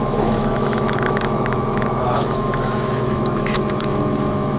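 Inside a moving trolleybus: the steady electric hum of its drive, with several held tones, and scattered light clicks and rattles.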